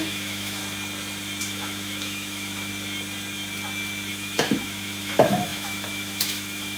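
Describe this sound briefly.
Bosch WAA28165GB washing machine running with a steady low hum, its drum flooded with suds from too much detergent.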